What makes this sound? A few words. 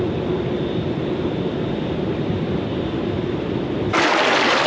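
frogs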